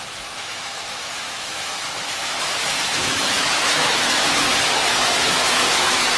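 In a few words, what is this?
rushing water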